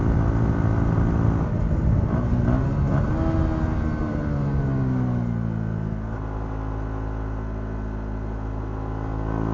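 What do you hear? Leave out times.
Yamaha XSR 125's single-cylinder four-stroke engine running through its stock exhaust, heard from the bike.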